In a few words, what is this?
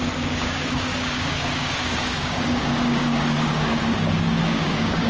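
waterfall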